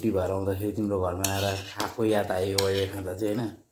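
A man's voice with a metal spoon clinking against a bowl now and then.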